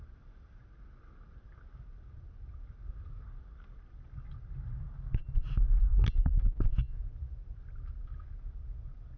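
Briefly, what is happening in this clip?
Paddling an inflatable sea canoe: paddle blades dipping and water sloshing against the hull, with a low rumble on the microphone.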